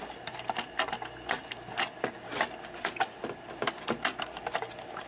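Irregular light clicks and taps of a circuit board and its plastic actuator housing being handled and worked loose by hand.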